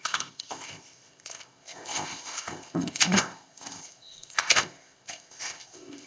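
Fried bread pieces set down one by one in a non-stick pan: light, irregular taps and scrapes, a second or so apart.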